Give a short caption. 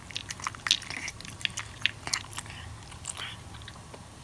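A cat crunching dry kibble.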